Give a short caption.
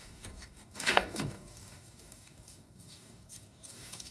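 Scattered light clicks and metallic clinks of hands working a car's front brake caliper loose and freeing its brake pad wear-sensor wire.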